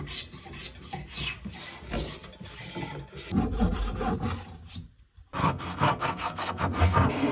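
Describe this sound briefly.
A hand tool worked back and forth in short strokes along a bass guitar's maple fingerboard during a refret.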